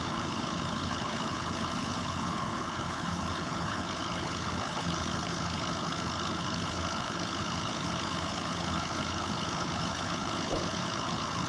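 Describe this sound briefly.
New Holland Fiat 640 four-cylinder diesel tractor engine running steadily under load, driving a wheat thresher through its PTO.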